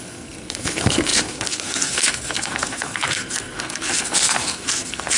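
Pages of a glossy magazine being handled and turned: a run of short paper rustles and crinkles.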